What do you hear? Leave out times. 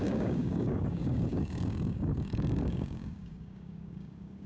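Yamaha TT-R90 kids' dirt bikes with small four-stroke single-cylinder engines running laps.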